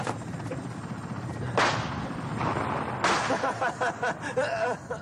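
Two pistol shots, about a second and a half apart, over steady background noise.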